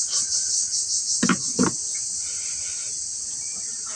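Steady high-pitched chirring of crickets, with two sharp knocks about one and a half seconds in from a knife on a plastic cutting board as a crisp fried fritter is cut.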